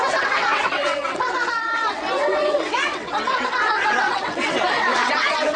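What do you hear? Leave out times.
A crowd of children's voices chattering and talking over one another, with no single speaker standing out.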